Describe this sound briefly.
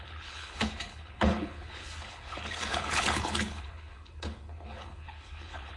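Hand dishwashing in a sink of soapy water: rubber-gloved hands swish and scrub dishes through the suds.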